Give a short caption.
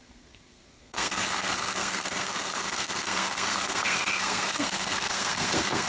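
Fried rice sizzling in a frying pan while it is stirred with a spatula.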